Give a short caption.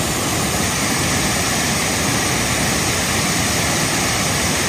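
Steady rush of water pouring through a dam's open floodgates.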